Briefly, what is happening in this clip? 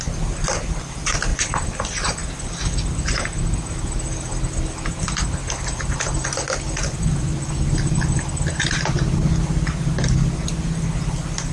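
Scattered light clicks and crinkles of a tape-covered paper pistol model being handled, its paper magazine slid in and out of the grip, over a faint steady high whine.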